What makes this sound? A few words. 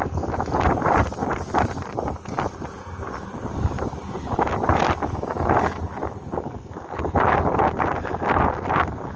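wind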